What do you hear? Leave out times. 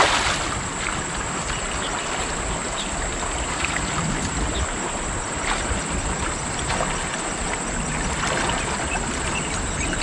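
Steady rushing of a fast-flowing river.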